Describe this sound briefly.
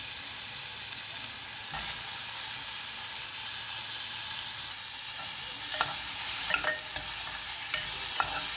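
Chopped onions and tomatoes sizzling in hot oil in an aluminium pressure cooker while they fry until they change colour.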